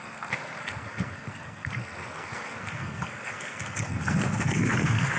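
Small waves lapping and washing over a shallow lake shore, with faint little splashes. From about two-thirds of the way through, wind buffets the microphone with a low rumble that grows louder.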